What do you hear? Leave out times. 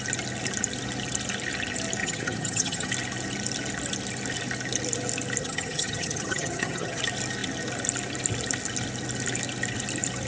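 Aquarium air bubbler: a stream of bubbles rising and breaking at the water surface, a steady bubbling and trickling with many small pops, over a steady low hum.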